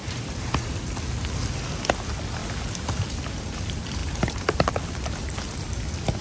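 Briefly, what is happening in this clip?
Steady rain falling, with scattered close drops tapping at irregular intervals.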